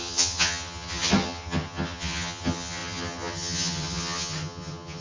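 Handling noises as a level is held against a wall decal to check it is straight: a few light taps and knocks, then a soft rustle about three and a half seconds in.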